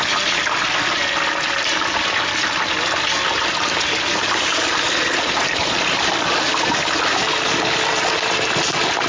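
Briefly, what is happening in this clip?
Hot oil bubbling and sizzling steadily in a large propane-fired deep-fryer pot as chicken fries, with scattered small crackles.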